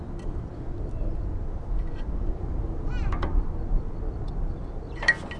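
Screwdriver levering between a brake rotor and pad to force the caliper piston back, with metal scraping and a short squeak about three seconds in, then a sharp metallic clink near the end.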